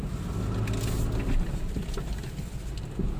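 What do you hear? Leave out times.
Off-road SUV engine running under load, its pitch rising and falling several times as it revs up and eases off.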